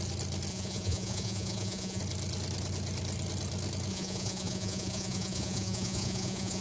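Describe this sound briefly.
Two dragsters' engines idling loudly at the starting line.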